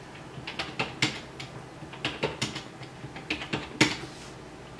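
Computer keyboard being typed on: about ten scattered key presses, the last one the loudest.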